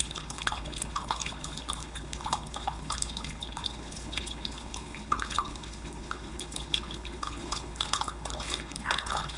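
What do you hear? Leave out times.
Coffee trickling and dripping from the spout of a Cuisinart SS-15 single-serve brewer into a ceramic mug, with many small irregular drips over a low machine hum.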